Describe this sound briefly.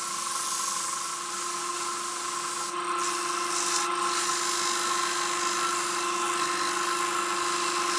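Sandpaper held by hand against a wooden hollow form spinning on a lathe, giving a steady rubbing hiss over the lathe's steady hum. The hiss dips briefly now and then as the paper is shifted on the wood.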